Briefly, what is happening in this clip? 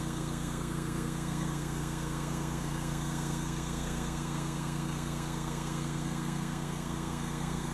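Norwood LM29 portable band sawmill's gas engine running hard as the band blade saws through a log, loud and steady.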